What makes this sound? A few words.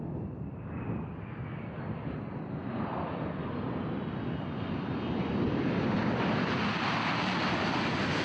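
jet engine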